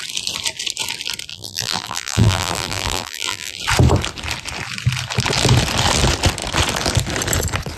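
Wrapping crinkling and crunching as it is handled, in irregular crackles with louder crunches about two and five and a half seconds in.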